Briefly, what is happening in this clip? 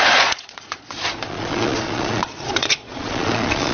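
Coffee beans rattling and the lid clicking on an electric blade coffee grinder.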